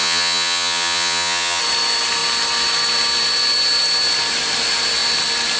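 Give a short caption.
5-axis CNC milling machine cutting, a steady spindle whine held on several fixed tones over an even hiss of machining.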